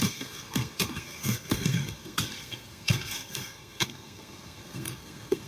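Small camp shovel chopping and scraping into forest soil and roots while digging a pit, a series of sharp strikes roughly every half second, fewer and fainter near the end.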